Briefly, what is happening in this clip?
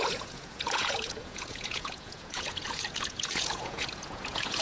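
Water splashing and sloshing in the shallows at the edge of a pond: a series of short, irregular splashes.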